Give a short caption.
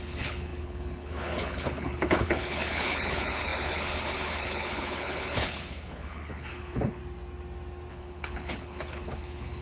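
A plastics-processing machine running through a repeating cycle.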